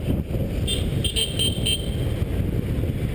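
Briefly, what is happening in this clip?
Riding a motorcycle through dense scooter traffic: a steady rush of wind and engine rumble on an action camera.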